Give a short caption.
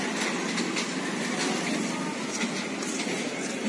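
Busy fairground din: a crowd's mixed voices over a steady rumble of ride machinery.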